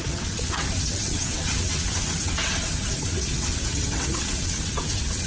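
Food sizzling in a frying pan: a steady hiss with a couple of light clicks, about a second in and again partway through.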